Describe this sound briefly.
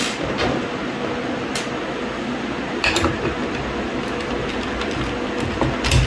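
Small metal clicks and a short scrape from a precision screwdriver working the tiny backplate screws out of a graphics card, with loose screws being set down on a table; a few scattered clicks.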